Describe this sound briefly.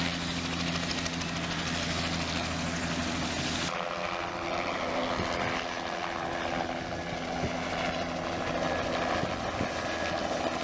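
Crop-spraying helicopter, a Bell 206 JetRanger-type with spray booms, its turbine and two-bladed rotor running steadily as it hovers low, sits near the ground and climbs away again.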